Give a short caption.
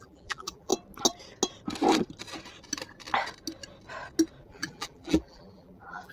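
A metal fork clicking and scraping against a plate many times, at an irregular pace, with slurping and chewing of spicy instant noodles.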